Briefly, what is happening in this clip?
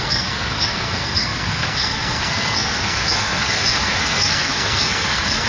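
Outdoor ambience.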